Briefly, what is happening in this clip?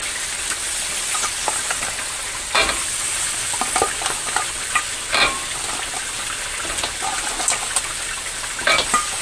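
Ground chilli spice paste frying with a steady sizzle in a metal wok as fried chicken pieces are added and stirred in. A metal spatula scrapes and clinks against the pan now and then.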